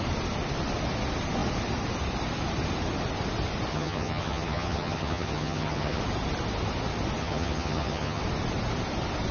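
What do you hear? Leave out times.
Waterfall pouring into a rock pool: a steady, even rush of falling water that does not change.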